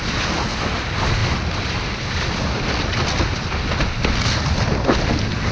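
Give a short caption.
Strong wind buffeting the microphone over rushing water as a windsurf board sails fast through chop.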